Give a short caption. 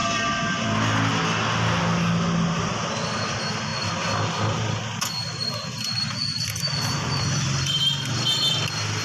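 Steady noise of road traffic: vehicle engines running and passing, with a low hum under a wide hiss.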